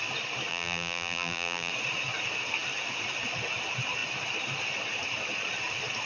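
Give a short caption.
Small waterfall pouring over rock and splashing into a shallow pool: a steady rush of falling water.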